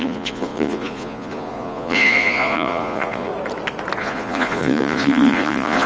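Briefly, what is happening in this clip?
Tennis rally.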